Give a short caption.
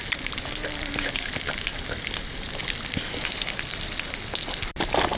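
A person eating close to the microphone: wet chewing and crunching, with many short irregular mouth clicks and smacks.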